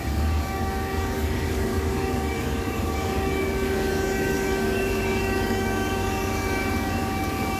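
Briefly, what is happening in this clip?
Hardinge XR700 vertical machining center running with its power on.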